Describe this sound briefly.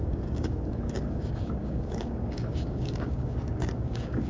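Scattered small clicks and scratchy crunches of a hooked grunt being handled and unhooked by hand, over a steady low rumble.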